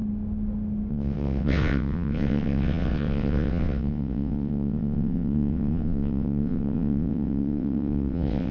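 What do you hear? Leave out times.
Mini truck's small engine heard from inside the cab, pulling under load with its pitch climbing slowly as the truck gains speed.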